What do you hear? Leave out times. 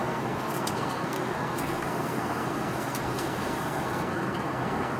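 Steady roar of jet airliner cabin noise in cruise, an even noise with no change in level. A few light clicks of cutlery and tableware being handled are scattered through it.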